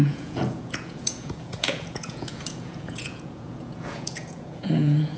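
Close-miked chewing with wet mouth clicks and smacks, and two brief hummed vocal sounds, one near the start and one near the end.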